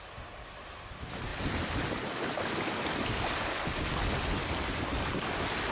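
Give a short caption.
Wind buffeting the microphone.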